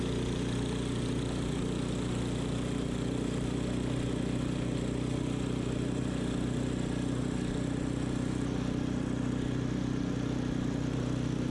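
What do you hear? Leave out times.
Craftsman two-stage tracked snowblower's small gas engine running steadily while it is pushed through fresh snow.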